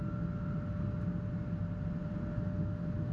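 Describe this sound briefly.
Shinkansen train heard from inside the passenger car while running at speed: a steady low rumble with a thin whine that rises slowly in pitch as the train gathers speed.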